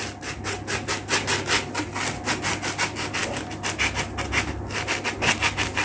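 Powdered-sugar sifter being shaken over pastries, dusting on icing sugar: a faint, rhythmic, scratchy rubbing of about five strokes a second.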